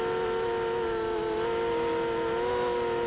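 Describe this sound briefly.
Brushless motors and Gemfan 5x4 propellers of an ImmersionRC Vortex FPV racing quadcopter whining, heard from its onboard camera.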